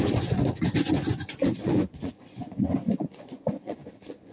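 Cardboard box packaging scraping and rustling as an RC truck is pulled and worked out of it. A dense spell of scratching fills the first two seconds, then it thins to scattered light knocks and rustles.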